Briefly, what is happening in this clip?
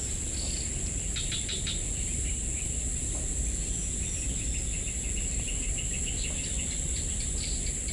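Insect chorus: a steady high-pitched drone, with short rapid trills breaking in several times, over a low steady rumble.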